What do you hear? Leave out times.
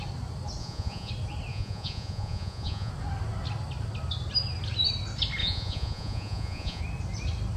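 Birds chirping.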